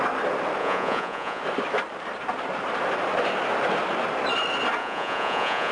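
Demolition of a brick building: a steady, loud clattering din as masonry breaks and a wall section comes down in dust. A few sharp knocks, and a brief high squeal about four and a half seconds in.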